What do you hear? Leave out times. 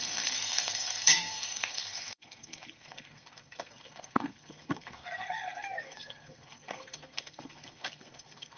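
Potato chunks frying in hot oil in a kadai, a loud sizzle with the clicks and scrapes of a spatula turning them.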